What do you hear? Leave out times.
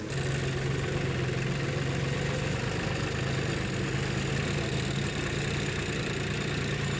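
Tractor engines running steadily, driving tractor-drawn forage harvesters that chop green fodder and blow it into trailers.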